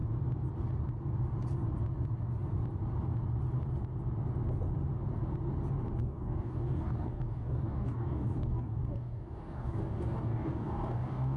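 Steady road and engine noise heard from inside a car's cabin at highway speed, with a strong low drone that briefly dips about nine seconds in and then returns.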